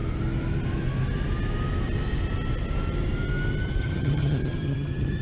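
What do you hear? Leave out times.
Boeing 767's jet engines spooling up to takeoff thrust, heard from the cabin.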